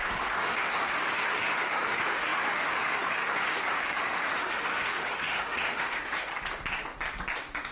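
Audience applause: many people clapping together, thinning out and dying away near the end. Just before the end there is a brief low thump.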